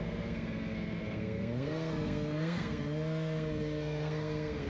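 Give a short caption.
Ski-Doo snowmobile engine running under throttle through deep snow, heard close up from the sled.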